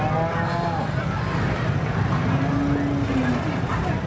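Cattle lowing: two long calls, each about a second, one at the start and one near the end, over a steady low rumble and crowd noise.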